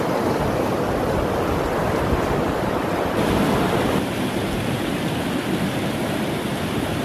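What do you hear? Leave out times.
Silty glacial meltwater river rushing over stones in a steady rush.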